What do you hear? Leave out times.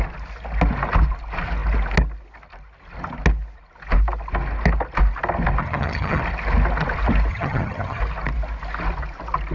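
River water rushing and splashing against a plastic kayak's bow running through choppy riffles, with frequent sharp slaps and knocks on the hull over a steady low rumble.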